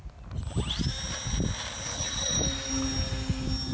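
Radio-controlled model airplane's motor and propeller spinning up with a rising whine about half a second in, then holding a steady high-pitched whine at full throttle, over low gusty rumble on the microphone.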